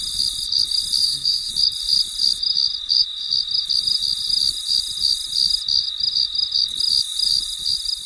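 Crickets chirping in a fast, even pulse, with a higher insect hiss above them that cuts out twice and comes back.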